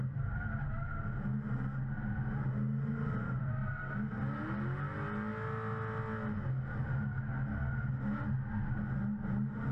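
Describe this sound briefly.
LS2 V8-swapped Nissan 350Z drifting, heard from inside the cabin: the engine revs rise and fall again and again under load over a steady tire squeal.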